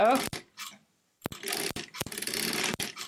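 Sewing machine stitching slowly through a fused appliqué block. It runs for about two seconds from a second in, with a few sharp clicks.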